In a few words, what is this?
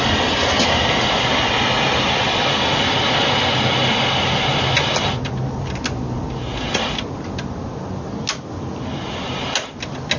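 television static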